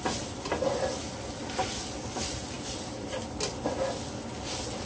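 Beef strips sizzling in a hot skillet while a spatula stirs and scrapes them: a steady hiss broken by irregular scrapes and clacks. The pan juices have boiled away, so the meat is searing.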